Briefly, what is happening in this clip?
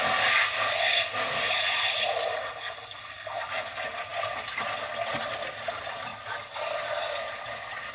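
Water from a garden hose rushing through and splashing out of a length of raw pig intestine as it is flushed clean.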